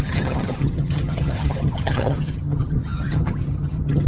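Wind buffeting the microphone in a steady low rumble, over water washing around a boat, with a few brief clicks.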